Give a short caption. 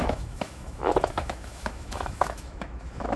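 Irregular footsteps and shuffling movement, with scattered clicks and short scuffing sounds.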